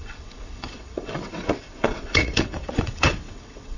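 Several sharp plastic clicks and knocks, two louder ones a little under a second apart in the second half, as a hand blender's motor unit is seated and locked onto its chopper bowl lid.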